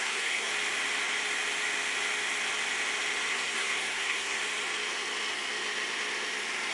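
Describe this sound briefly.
A few clicks as the blender jar and lid are handled.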